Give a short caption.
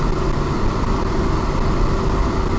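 Electric fan running flat out: a loud, steady motor drone with one constant tone over rushing air.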